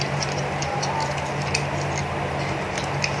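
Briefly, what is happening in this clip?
Small, irregular plastic clicks and ticks as the joints and parts of a Weijiang Devastator transforming robot toy are twisted and folded by hand.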